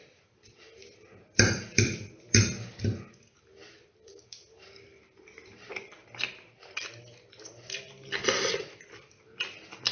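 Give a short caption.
Metal fork clinking and scraping on a ceramic plate while cutting and spearing fried potato pieces.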